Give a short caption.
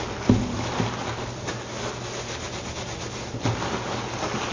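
Plastic courier mailer bag and thin disposable plastic gloves crinkling and rustling as the bag is handled, with a few soft taps.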